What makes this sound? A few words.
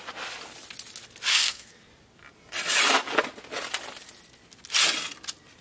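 shovel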